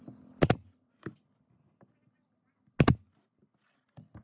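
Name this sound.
workshop knocks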